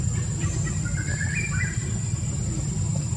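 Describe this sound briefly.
Forest ambience: a steady high-pitched insect buzz over a low rumble.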